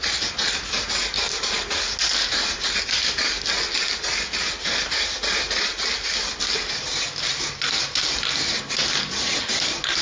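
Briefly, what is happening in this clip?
Aerosol spray paint can hissing steadily, with frequent short sharp clicks over the hiss.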